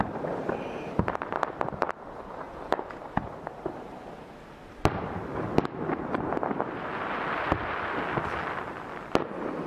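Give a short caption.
Aerial firework shells launching and bursting in quick succession.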